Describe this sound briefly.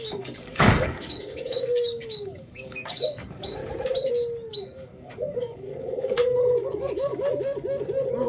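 Several ringneck doves cooing over one another, a continuous run of rising-and-falling coos.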